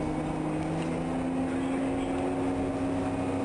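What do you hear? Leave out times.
Detroit Diesel 6V92TA two-stroke turbocharged V6 diesel of a 1990 Orion I transit bus running under way, heard from inside the cabin with road noise.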